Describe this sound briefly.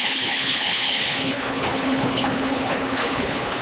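Machine shop machinery running: a steady hum under a noisy hiss.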